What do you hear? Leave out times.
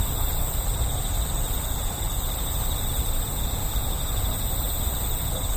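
Steady, unbroken high insect trilling in the night, over a low rumble.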